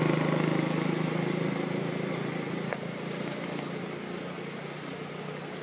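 A steady low engine hum that slowly fades, with one sharp click about two and a half seconds in.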